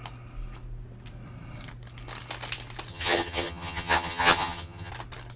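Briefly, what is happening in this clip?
A handful of baseball trading cards shuffled and slid against one another in the hands.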